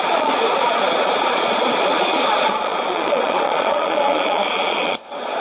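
Shortwave AM broadcast on 17850 kHz heard through a Sony ICF-2001D's speaker: speech in Oromo buried in heavy hiss and static. Near the end there is a click and a brief dropout as the receiver is retuned by 0.1 kHz.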